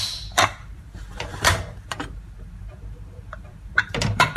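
Aluminium Prestige pressure cooker being opened: a short hiss of steam at the start, then scattered metal clicks and knocks as the lid is worked loose and lifted off, the loudest about two seconds in and a quick cluster near the end.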